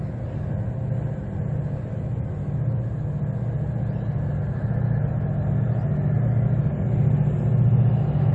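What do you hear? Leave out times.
Three CL class diesel-electric locomotives working hard up a gradient, their EMD two-stroke diesel engines making a deep, steady throb that grows louder as the train approaches.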